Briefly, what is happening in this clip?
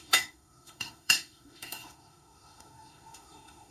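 Tableware clinking and knocking as a plate and bowl are handled during a meal: four sharp clinks.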